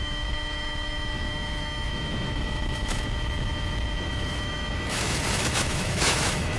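Mini Talon FPV plane in flight, heard through its onboard analog video link: a steady drone with a high whine over a heavy wind rumble. About four and a half seconds in, a loud static hiss comes in as the analog video signal breaks up.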